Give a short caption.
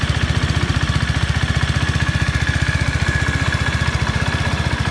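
2017 Hyosung GD250R's 250 cc parallel-twin engine idling steadily in neutral.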